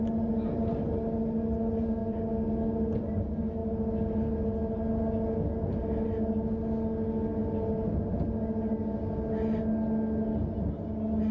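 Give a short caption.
Tram in motion: a steady hum in several tones from its drive, over a low rumble of wheels on rails, with occasional short clicks.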